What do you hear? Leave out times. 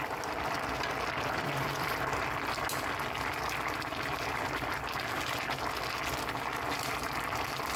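Vegetable broth boiling in a stainless steel pot, a steady bubbling hiss, with a few light clicks as a spoon pushes squash blossoms down into the broth and touches the pot.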